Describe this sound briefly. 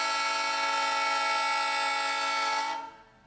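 Diesel locomotive's multi-chime air horn blowing the grade-crossing signal: long, long, short, long.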